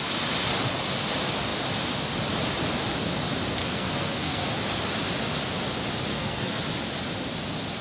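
Heavy surf: large storm waves breaking on rocks and a seawall, a continuous rush of churning water that swells about half a second in and eases slowly toward the end.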